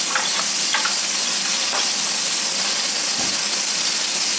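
Bacon-wrapped potato slices sizzling steadily on a Severin electric grill, the bacon fat spitting and burning with smoke. A few light clicks of a utensil on the wire rack come in the first two seconds.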